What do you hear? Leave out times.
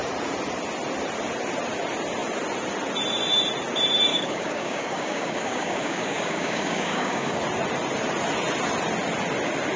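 Floodwater of the swollen Godavari river rushing past in a steady, even wash of noise.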